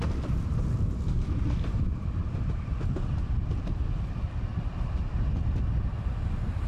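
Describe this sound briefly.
Tram running along the track: a loud, steady rumble of wheels on rails, with scattered sharp clicks as the wheels pass over rail joints.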